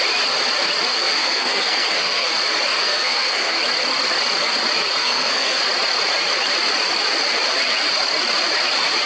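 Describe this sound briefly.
Steady outdoor ambience: a continuous high-pitched insect chorus that holds one level throughout, over an even rushing background noise. No distinct bird calls stand out.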